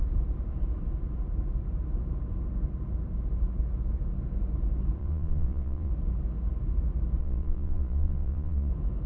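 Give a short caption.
A car driving steadily, with a low, even rumble of tyres and engine.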